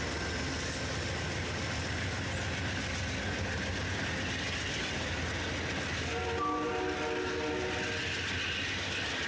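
Amtrak passenger train passing close at speed, its wheels clattering steadily over the rails. About two-thirds of the way through, the train's horn starts sounding a long, steady chord.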